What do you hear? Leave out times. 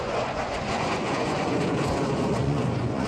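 Fighter jet passing low overhead.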